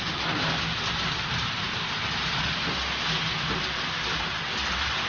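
Model train running slowly along the layout track: a steady, even hiss from the motor and the wheels on the rails, with a faint low hum underneath.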